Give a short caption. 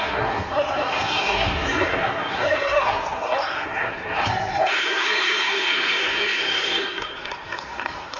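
A basketball bouncing on a gym floor amid voices of players and spectators in a large, echoing hall.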